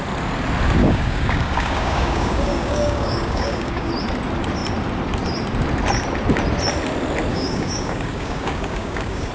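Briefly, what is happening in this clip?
Bicycle riding over paving stones: a steady rushing of air and tyre noise.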